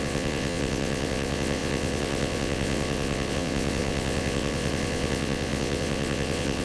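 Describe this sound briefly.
Engine-driven rice milling machine running steadily at a loud, even level.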